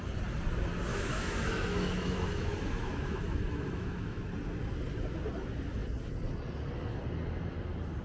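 Street traffic: a steady low rumble of vehicles, with one passing close about a second in.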